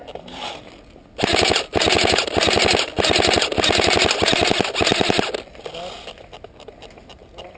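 Airsoft rifle firing on full auto in six or seven short bursts of rapid clicks over about four seconds, starting about one and a half seconds in.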